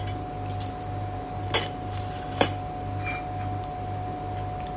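Kitchenware clinking a few times, three light sharp knocks, the loudest two about a second apart in the middle, over a faint steady hum.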